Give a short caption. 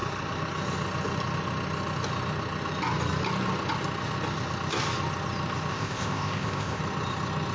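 John Deere 6115M tractor's diesel engine running steadily while it powers the hydraulic timber crane loading logs onto a forestry trailer. A few sharp knocks of logs and grapple come through.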